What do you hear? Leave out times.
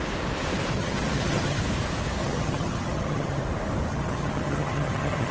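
Surf washing in over wet sand at the water's edge, a steady rushing noise, with wind buffeting the microphone.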